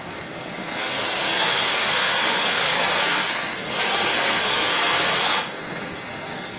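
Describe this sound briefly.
Cordless drill/driver driving screws into a pine frame in short bursts.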